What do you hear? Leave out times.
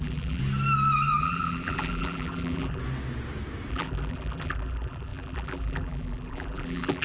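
Steady low rumble of road traffic, swelling now and then.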